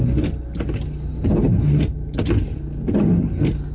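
Fiat Doblo windshield wipers sweeping across the wet windshield, three strokes about a second and a half apart, heard from inside the cabin over a steady low hum.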